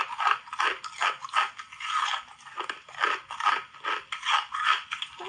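Pieces of red, strawberry-shaped flavoured ice being bitten and chewed close to the microphone: a quick, even run of sharp crunches, about three a second.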